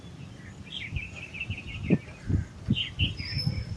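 Small birds chirping: a quick run of high chirps about a second in and another cluster near the end, over irregular low thumps and rustling.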